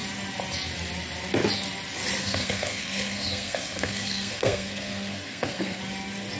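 Cooked carioca beans and pequi sizzling in hot oil in a pot while a wooden spoon stirs them, with a few sharp knocks of the spoon against the pot. The loudest knock comes a little before four and a half seconds in.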